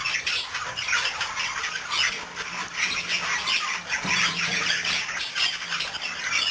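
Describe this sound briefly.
Budgerigars chattering and squawking, a busy, continuous stream of chirps and warbles.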